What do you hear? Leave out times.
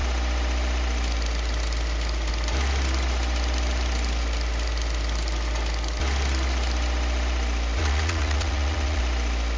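Steady engine-like running of the miniature rice mill's belt-driven drive.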